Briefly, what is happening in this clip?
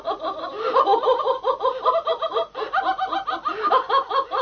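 A woman laughing hard and without pause.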